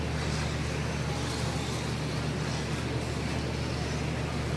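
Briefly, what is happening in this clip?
Steady low hum of an indoor RC raceway hall, with radio-controlled stock trucks running on the dirt track.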